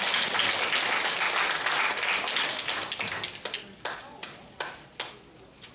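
Audience applause: many people clapping at once, thinning to a few scattered single claps about four to five seconds in before dying away.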